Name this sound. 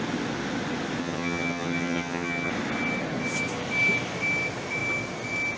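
transit vehicle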